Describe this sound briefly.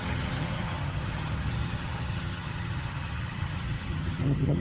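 Kubota tractor's diesel engine running steadily.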